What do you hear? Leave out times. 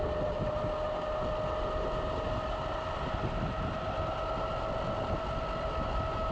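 Electric drive of a Kawasaki KLX electric-conversion motorcycle under way.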